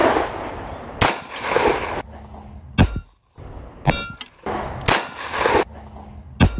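Taurus Tracker .357 Magnum revolver firing .38 Special rounds: a series of sharp reports about a second or two apart, two of them with a ringing metallic clang.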